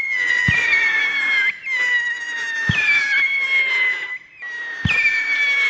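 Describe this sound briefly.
A whistle-shot fireworks cake firing shot after shot.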